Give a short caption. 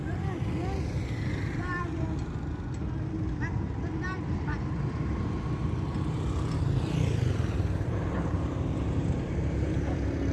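Steady low engine rumble of road-construction machinery, among them a single-drum road roller working close by.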